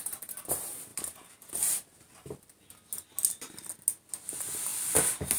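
Budgerigar's feet and a plastic stick toy held in its beak making irregular light taps, clicks and scrapes on a wooden table and a glass mirror, with a louder knock near the end.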